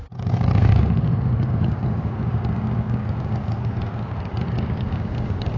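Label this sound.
road traffic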